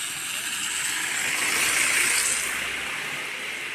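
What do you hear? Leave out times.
A car driving past on a wet road.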